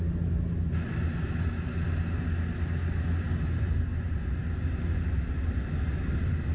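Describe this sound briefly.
Cabin noise of a Bombardier DHC8-Q400 turboprop airliner, its Pratt & Whitney PW150A engines and propellers making a loud, steady low drone during the approach to landing.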